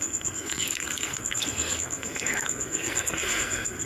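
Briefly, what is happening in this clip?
Close-miked eating sounds: wet clicks and smacks of chewing and of fingers squishing rice and mutton curry, over a steady high-pitched tone that pulses rapidly.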